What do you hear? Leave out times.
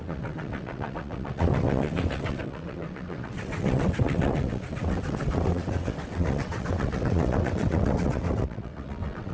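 Steam-hauled passenger train heard from an open carriage window.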